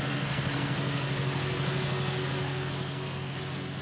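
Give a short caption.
Mitsubishi S16R V16 diesel engine of a 2000 kVA generator set running steadily at constant speed on a test run, a deep, even drone without changes in pitch.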